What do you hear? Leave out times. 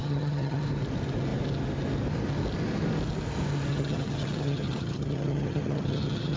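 Motorcycle engine running at road speed through bends, with wind rush.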